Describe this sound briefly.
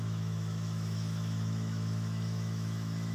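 A vehicle engine running steadily with a low hum, its pitch shifting slightly a few times.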